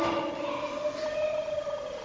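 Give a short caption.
A man choking up with emotion, holding back tears: a faint, strained, wavering high-pitched vocal whimper in long drawn-out notes that slide slowly up and down.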